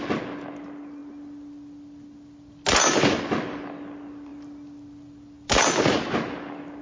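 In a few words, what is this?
rifle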